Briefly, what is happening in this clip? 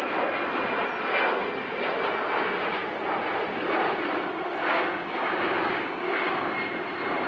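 Jet airliner engines at climb-out thrust: an Airbus A320-family twinjet climbing away, with a high whine slowly falling in pitch over the engine noise.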